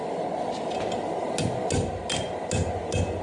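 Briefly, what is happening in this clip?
Blacksmith's hammer striking steel on an anvil, in short runs of two to seven blows with pauses between, each blow ringing briefly. A steady hiss runs underneath.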